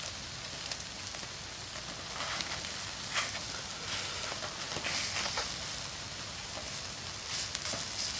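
Takoyaki batter sizzling in the hot wells of a Nichinen electric takoyaki maker. Scattered light clicks and scrapes come from skewers turning the balls against the plate.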